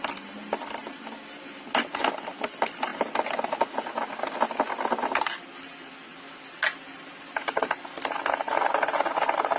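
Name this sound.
door trim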